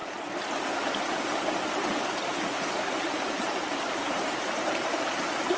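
Shallow river running over rocks: a steady rush of flowing water.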